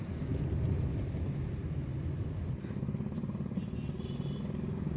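Steady low rumble of car engine and road noise heard from inside the cabin of a moving car in city traffic.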